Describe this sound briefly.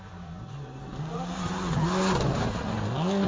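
Subaru rally car's turbocharged flat-four engine revving hard.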